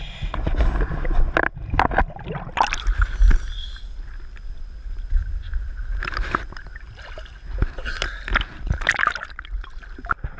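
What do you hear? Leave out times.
Scuba regulator exhalations heard underwater.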